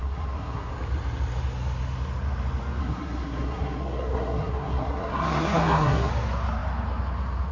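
A road vehicle driving past close by. Its sound grows louder to a peak about six seconds in, then drops in pitch as it moves away, over a steady low rumble.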